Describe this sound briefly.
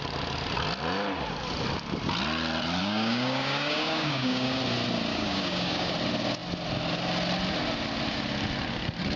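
Engine of a homemade all-wheel-drive low-pressure-tyre ATV revving up and down repeatedly as it is ridden through a wet field and mud puddles, with a few brief breaks in the sound.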